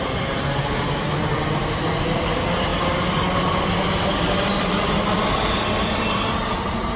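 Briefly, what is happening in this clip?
Class 345 electric train running along the platform and drawing away, with wheels and running gear rumbling over the rails and a low motor tone that climbs slightly as it gathers speed.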